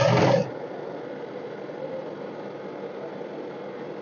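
Industrial sewing machine running in one short burst of about half a second as the seam is finished, then only a faint steady hum.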